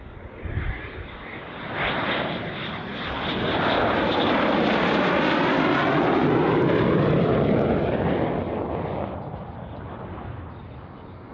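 Two-seat Dassault Mirage 2000 fighter on final approach with its gear down, its single SNECMA M53 turbofan running. The jet noise swells as it flies past, with a swirling, shifting tone at its loudest, then fades as the jet sinks toward the runway.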